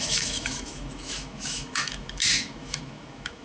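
Long-nozzle butane utility lighter being picked up and fired: a sharp click about halfway through, a short noisy burst just after it as it lights, then a few faint clicks.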